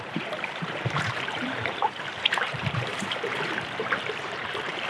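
River current flowing and lapping around people wading in it, with scattered small splashes and ticks.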